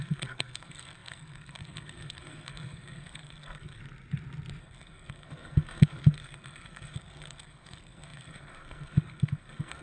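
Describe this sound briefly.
Muffled rush of sliding down a slope through deep powder snow, with frequent sharp knocks and bumps.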